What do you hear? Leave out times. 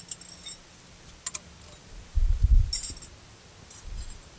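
Light metallic clinks and rattles of small tools and brake-line fittings being handled while a brake line is connected to a rear brake caliper, several sharp clicks in all, with a few dull low thumps.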